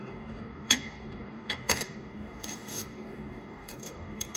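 Scattered light metallic clicks and clinks from an E4OD overdrive drum assembly being turned and handled by hand on a steel workbench, over a faint steady hum.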